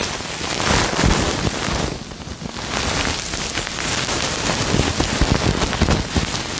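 ASMR ear-cleaning sounds on a microphone ear: soft scratching and rustling with light crackles, and one sharper tap about a second in.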